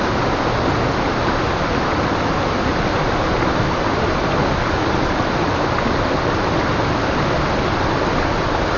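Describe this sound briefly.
Mountain stream flowing and babbling over rocks: a steady, unbroken rush of running water.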